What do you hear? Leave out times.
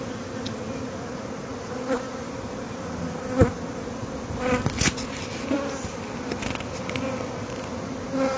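A mass of honey bees buzzing in a steady hum.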